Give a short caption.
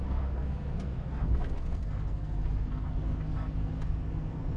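Volvo FH 500 truck's six-cylinder diesel running under way, a steady low drone heard from inside the cab, with scattered light clicks and rattles.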